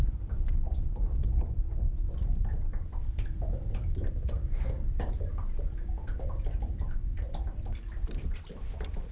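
Water splashing and dripping in many small irregular splashes, over a steady low rumble and a thin steady hum that stops near the end.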